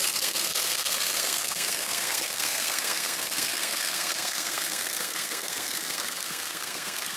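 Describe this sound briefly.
Water gushing from a pipe outlet and splashing onto rock: a steady rushing splash that slowly fades.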